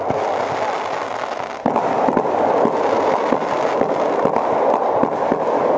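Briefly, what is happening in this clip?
Aerial fireworks bursting.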